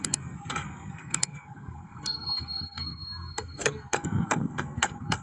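Hammer striking nails into bamboo poles: sharp taps, a few in the first second and a half, then a quicker run of about nine in the last two seconds. A thin, steady high tone sounds for nearly two seconds midway.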